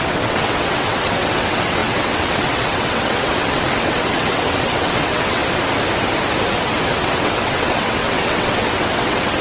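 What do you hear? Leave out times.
Waterfall: water pouring and splashing in a steady, unbroken rush.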